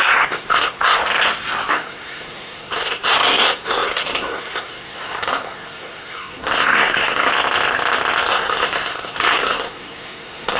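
Fart noises made by blowing through a bendy straw tucked under the armpit, played as a little tune. A quick run of short blasts comes first, then a few more, then one long blast of about three seconds and a short one near the end.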